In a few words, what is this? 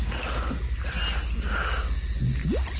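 boat on water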